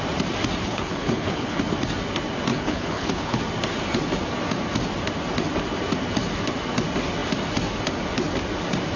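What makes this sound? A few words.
conveyor belt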